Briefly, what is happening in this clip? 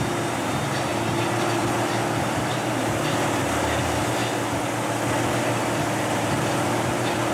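First-generation Dodge truck's 5.9-litre 12-valve Cummins inline-six diesel running loud at steady revs, the engine note holding even throughout.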